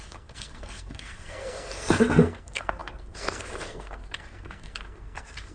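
Close-up chewing and lip-smacking of people eating rice and chicken curry by hand, many small wet clicks throughout. A louder mouth sound stands out briefly about two seconds in.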